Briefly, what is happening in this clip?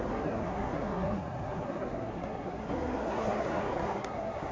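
Italo AGV high-speed electric train arriving at the platform.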